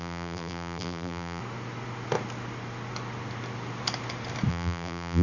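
A few light metallic clicks as steel E-I laminations are pushed and tapped into an output transformer's core stack with a metal rod, over a steady low hum.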